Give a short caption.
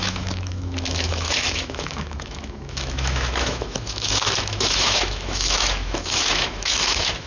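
Thin Bible pages being leafed through.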